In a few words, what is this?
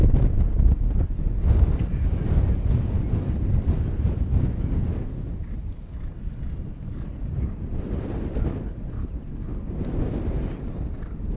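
wind noise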